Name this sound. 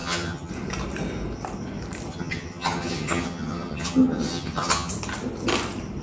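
chewing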